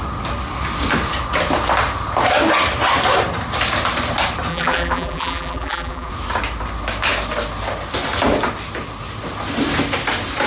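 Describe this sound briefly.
Zips on a wheeled fabric medical bag being run open and shut in irregular strokes, with nylon rustling and pouches and compartment flaps being handled.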